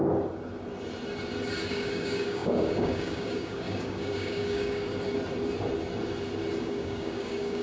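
KONE hydraulic elevator car travelling down: a steady hum with several held low tones and faint high tones runs through the descent. A thud sounds right at the start, and a shorter knock about two and a half seconds in.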